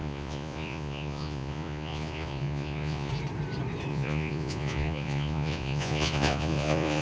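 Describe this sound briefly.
Airliner cabin during boarding: a steady low hum from the cabin air system under indistinct passenger chatter. Occasional knocks.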